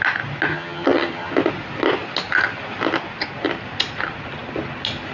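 Close-up eating sounds of a person chewing a mouthful taken from a spoon: a dozen or so sharp, irregular mouth smacks and clicks.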